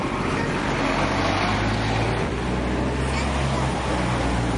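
Street traffic noise with the steady low hum of a motor vehicle engine running close by.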